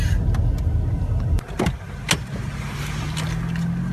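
Car cabin sound as the car pulls in and stops: a low driving rumble that drops away about one and a half seconds in, then two sharp clicks about half a second apart, then a steady low hum.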